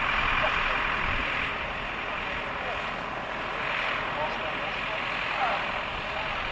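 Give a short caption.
Diesel engine of a Volvo military truck running steadily, with voices faintly in the background.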